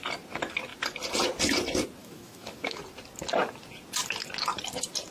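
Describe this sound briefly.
Close-miked chewing of chewy tapioca pearls (boba) from bubble milk tea: many quick, irregular mouth clicks and smacks.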